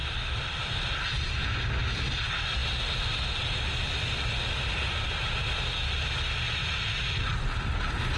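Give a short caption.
Freefall wind rushing over a skydiver's helmet-mounted camera microphone, loud and steady.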